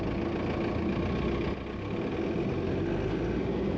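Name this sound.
truck engine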